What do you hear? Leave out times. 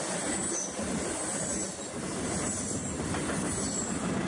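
CSX freight train's cars rolling past: a steady rumble of steel wheels on the rails, swelling and easing, with short high-pitched wheel squeals now and then.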